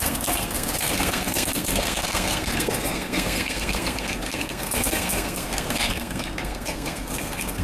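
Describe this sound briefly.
Crisp deep-fried noodles crackling and snapping as a hand crushes them in a bowl, in irregular bursts.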